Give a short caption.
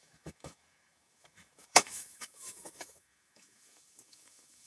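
Clicks and clunks of a Volkswagen Golf Mk4's bonnet being unlatched at its swing-out grille-badge catch and lifted open.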